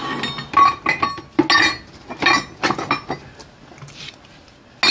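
Metal brake caliper parts being put into a plastic bucket, knocking against one another in a string of clanks with short metallic rings, the loudest just before the end.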